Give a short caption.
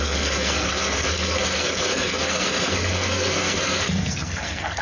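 Consul CWE13AB top-load washing machine filling.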